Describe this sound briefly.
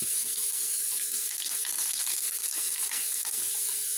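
Turkey bacon frying in hot grease in a skillet: a steady sizzle full of small crackles and pops.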